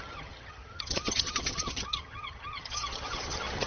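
A bird giving a quick series of short honking calls, about three a second, over intermittent hiss like breaking surf.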